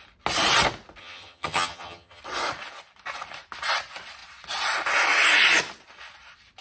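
Folding knife's CPM 20CV blade slicing through a sheet of paper as an edge test: a series of short slicing strokes, with a longer, louder cut about four and a half seconds in.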